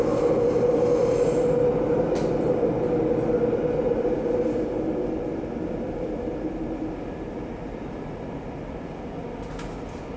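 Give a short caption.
Singapore Downtown Line metro train running, heard from inside the carriage: a steady rumble with a held hum.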